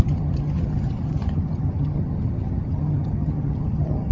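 Steady low rumble inside a passenger train carriage.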